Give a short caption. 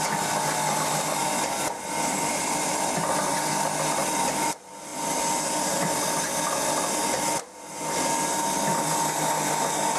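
Automatic welded wire mesh machine running.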